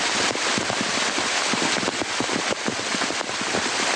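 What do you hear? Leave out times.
Waterfall: water pouring and splashing over a rock face as a steady, dense hiss.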